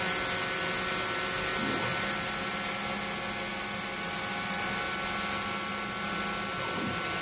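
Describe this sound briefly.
Joe's 4x4 Hybrid CNC router with its router spindle running steadily and cutting into a pine blank. Brief whines slide up and down in pitch a few times as the machine moves.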